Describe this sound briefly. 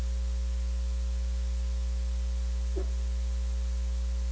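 Steady electrical mains hum with no speech.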